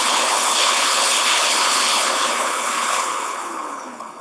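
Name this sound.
hand dryer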